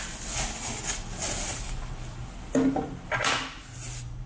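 Plastic bubble wrap rustling and crinkling as it is pulled off a small radio, with two louder crackles a little after two and a half seconds in, then quieter near the end.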